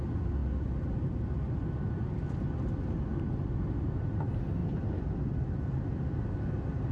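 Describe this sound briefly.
Jet airliner heard from inside the cabin during takeoff.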